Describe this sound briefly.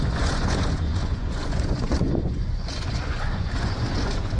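Wind rushing over the camera microphone as an enduro mountain bike descends a rough dirt trail at speed, its tyres rolling over the dirt and the bike rattling over bumps.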